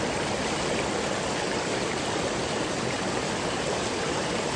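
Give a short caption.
Small rocky mountain stream rushing steadily over stones and a little cascade.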